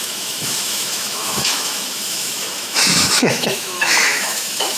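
A baby's short breathy noise about three seconds in, with a brief falling squeak at its end, against faint room sound.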